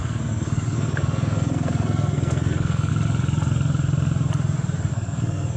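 Engine of a motor vehicle running close by with a fast, pulsing rumble. It grows louder toward the middle and eases off near the end, with a thin steady high-pitched tone above it.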